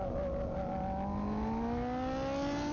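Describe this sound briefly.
Superbike engine accelerating hard.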